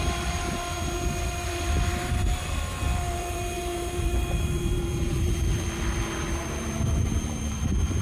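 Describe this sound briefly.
Radio-controlled model helicopter in an Écureuil scale body flying: a steady whine from its rotors and drive whose pitch shifts slightly up and down as it manoeuvres.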